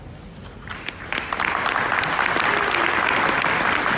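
Audience applauding. The clapping starts about a second in and builds into steady, dense applause.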